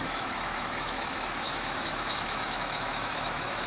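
Heavy fire-rescue crane truck's diesel engine idling steadily.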